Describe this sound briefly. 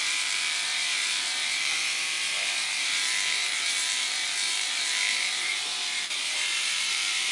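Wahl corded electric dog clipper fitted with a snap-on E comb attachment, running with a steady motor hum as it is worked through the hair on a dog's face and head.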